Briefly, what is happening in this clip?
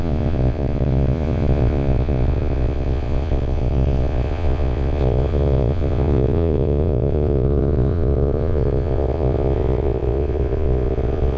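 1996 Kawasaki Ninja ZX-11's inline-four engine running under way with wind rush, its pitch rising and falling at cruising pace.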